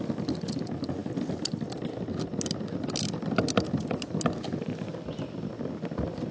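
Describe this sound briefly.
Scattered clicks and knocks of plastic and rubber fittings being handled.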